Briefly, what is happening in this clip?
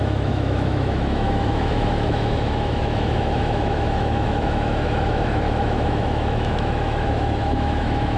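Tracker ATV's engine running steadily during a ride: a constant low drone with a thin whine above it, with no big revs or stops.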